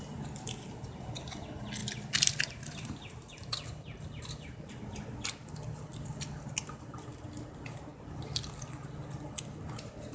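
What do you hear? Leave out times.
Irregular light clicks and scrapes as a kitten bats and paws a dry leaf on concrete.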